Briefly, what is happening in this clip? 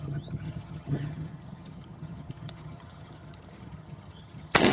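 A long stick smashing down on an object on the ground.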